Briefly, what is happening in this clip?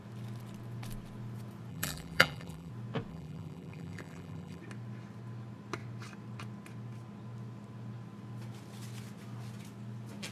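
Scattered clinks, taps and clatter of dishes and cutlery being handled, over a steady low hum.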